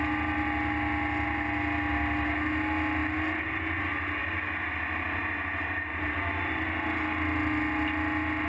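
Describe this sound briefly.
Tractor engine running steadily while towing a pull-type earthmoving scraper across a dirt field, heard loud and close from a camera mounted on the rig.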